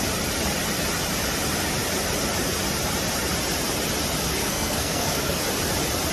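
Loud, steady rush of the Velo de Novia waterfall's falling water, an even roar with nothing else over it.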